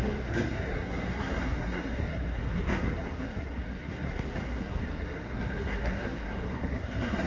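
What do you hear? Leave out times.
Intermodal freight train's container wagons rolling past: a steady rumble of steel wheels on rail, with occasional sharp clicks as the wheels cross rail joints and a faint steady high whine above the rumble.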